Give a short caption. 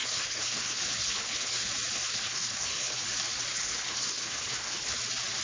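Spiced shrimp pan-frying in a nonstick skillet, a steady sizzling hiss.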